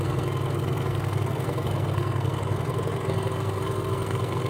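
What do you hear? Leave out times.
Hegner Multicut 2S scroll saw running with a number 12 blade, cutting through a thick block of wood: a steady low motor hum with the fast chatter of the up-and-down blade.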